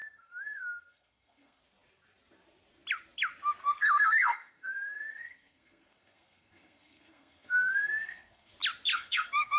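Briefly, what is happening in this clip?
Black-naped oriole singing close up.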